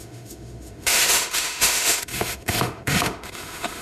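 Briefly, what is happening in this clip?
Chef's knife chopping onion on a cutting board.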